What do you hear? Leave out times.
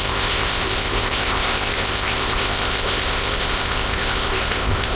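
Whole snapper deep-frying in hot oil: a steady sizzling, bubbling hiss over a low hum.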